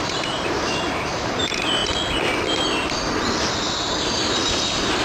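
A few sharp clicks and knocks, a cluster of them about two seconds in, over a faint steady outdoor hiss.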